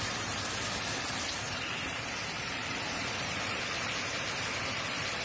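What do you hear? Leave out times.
Steady, dense rushing noise of a heavy rainstorm.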